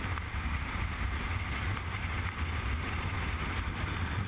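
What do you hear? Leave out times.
Steady, loud rush of freefall wind buffeting the microphone of a skydiver's helmet camera.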